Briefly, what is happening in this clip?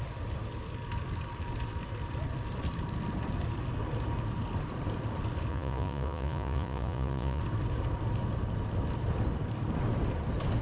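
Wind rumbling on the microphone and road noise from a moving bicycle, steady.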